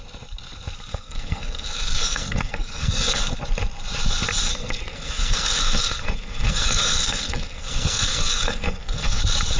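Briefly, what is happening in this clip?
Ski edges carving turns on a hard-packed slope.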